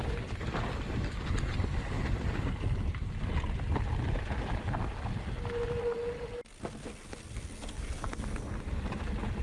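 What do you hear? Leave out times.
Wind buffeting the microphone of a mountain bike's handlebar camera on a descent, mixed with the tyres rolling over a dirt trail.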